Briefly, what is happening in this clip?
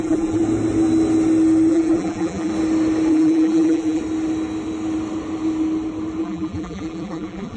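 Airliner engines running on an airfield: a steady drone with one held tone over a rumble.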